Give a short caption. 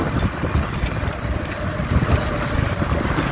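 Wind buffeting the microphone of a phone on a moving bicycle, with the tyres rolling over an asphalt path: a steady rushing noise with a gusty rumble underneath.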